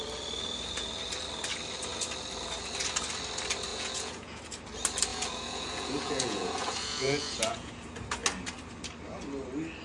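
Battery-powered money gun whirring as it fires a stream of paper bills, with a steady high whine for the first four seconds or so, then scattered clicks and flutters as the bills fly.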